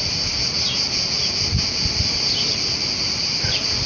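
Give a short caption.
Cicadas singing in a steady, high-pitched chorus.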